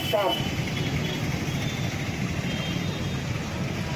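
A man's voice trails off in the first half second, then the steady low rumble of street traffic.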